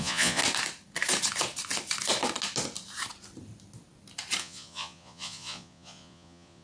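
Tarot cards being shuffled by hand: a quick run of soft, crisp card flicks and slaps for about three and a half seconds, then a few scattered taps.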